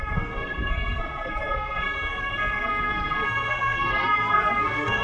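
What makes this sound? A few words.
drone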